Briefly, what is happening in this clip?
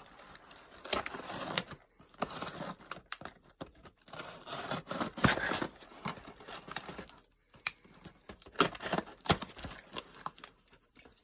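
Cardboard shipping box being handled and opened by hand: irregular scraping, rustling and crinkling of cardboard and plastic packing tape, with clicks and a few short pauses.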